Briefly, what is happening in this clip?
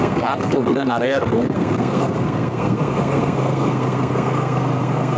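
Steady road and engine noise from a moving vehicle driving along a highway.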